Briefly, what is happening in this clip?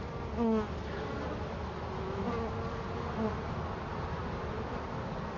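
Honeybees buzzing at a hive entrance: a steady hum of foraging traffic during a nectar flow, with single bees buzzing loudly past close by.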